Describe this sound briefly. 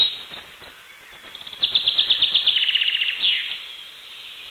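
A bird singing.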